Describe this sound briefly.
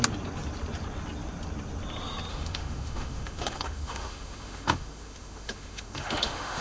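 Car interior sound of a car slowing down to nearly a stop: a steady low road and engine rumble that fades as it slows, with a few sharp clicks.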